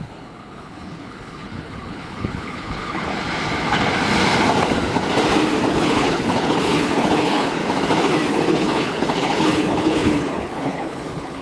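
A JR Central electric multiple-unit train passes through the station at speed without stopping. Its running noise builds, peaks with a rapid clickety-clack of wheels over rail joints and a steady hum, then fades, and cuts off abruptly near the end.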